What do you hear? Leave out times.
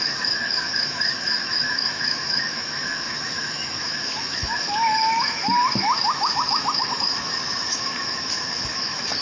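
Crickets chirping steadily in the background, a fast pulsing trill.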